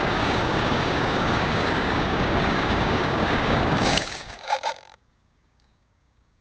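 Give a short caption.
Wind rushing over the wing-mounted camera of an RC plane flying low.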